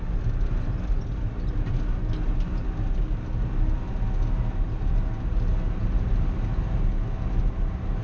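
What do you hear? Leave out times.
Old John Deere industrial tractor's engine running steadily at road speed, heard from inside the cab, with rattles and knocks from the machine on a gravel road.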